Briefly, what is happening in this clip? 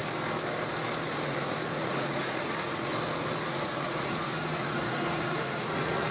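FBC CIP 10 wood chipper with a 13 hp Honda petrol engine running while branches are fed in.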